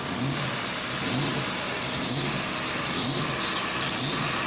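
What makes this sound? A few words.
tractor engine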